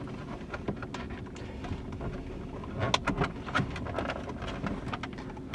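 Scattered light clicks, taps and scraping as a car radio's metal chassis is worked back into its dashboard slot with the interface box and wiring behind it, with a cluster of sharper knocks about three seconds in.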